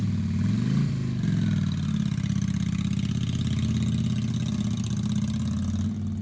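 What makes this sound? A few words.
motorcycle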